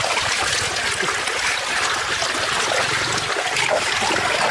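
Shallow muddy water running and trickling through a farm drain, with small splashes as hands and a woven basket work in the water; the splashing is louder about three and a half seconds in.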